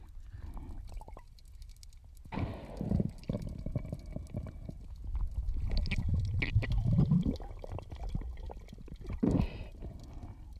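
Muffled underwater water noise from a diver's camera: gurgling and rushing water with a low rumble, swelling in irregular louder surges as the diver moves through the water.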